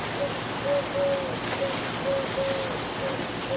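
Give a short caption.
Several ceiling fans running, led by a 1979 Casablanca Columbia II, their blades making a steady airy hiss.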